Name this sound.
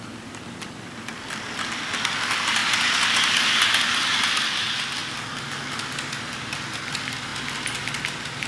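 model train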